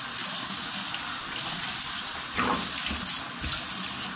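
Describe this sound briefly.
Bathroom tap running into the sink, with splashes as water is scooped up by hand to rinse a face scrub off the face. The rush of water is steady.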